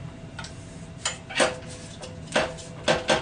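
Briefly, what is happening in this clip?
Faceplate being threaded onto a wood lathe's headstock spindle and snugged up: irregular metal clicks and knocks, some with a short ring.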